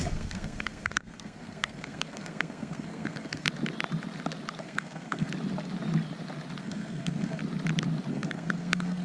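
Steady rain falling on the water and the kayak, with many sharp single drops striking close by at irregular intervals.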